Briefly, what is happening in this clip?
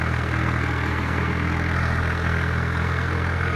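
Tractor diesel engine running steadily under load while pulling a tillage implement through wet ground, heard from on the tractor.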